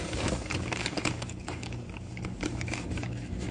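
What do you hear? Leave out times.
Rustling and crinkling.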